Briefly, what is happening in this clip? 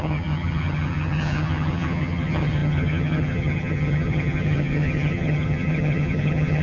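Dodge Charger Scat Pack's 6.4-litre (392) HEMI V8 idling through an exhaust with Dynomax Race Bullets in place of the mid mufflers, heard from behind the tailpipes.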